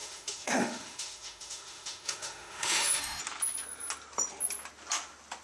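Glass door being unlatched and opened: a sharp click about half a second in, a rattling rush around three seconds in, and a few lighter clicks after.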